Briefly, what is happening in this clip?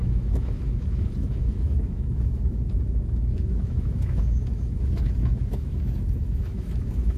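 Car cabin noise while driving: a steady low rumble of engine and tyres.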